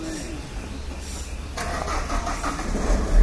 via Calderai, Palermo (romanlux)
Via Calderai è la via dei fabbri e dei pentolai a Palermo. (EDIROL R-09HR)
SIC, Italia